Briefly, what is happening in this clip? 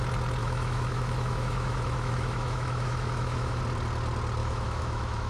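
Cessna 172's piston engine and propeller idling with a steady low hum while the plane rolls out on the runway after landing.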